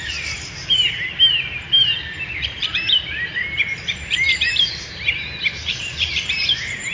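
Several songbirds singing at once: a busy mix of chirps, trills and short whistled phrases that rise and fall, overlapping the whole time.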